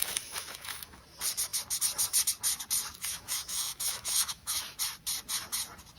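Liquid chalk marker scribbling on black coloring paper: faint, quick scratchy strokes, several a second, growing busier about a second in.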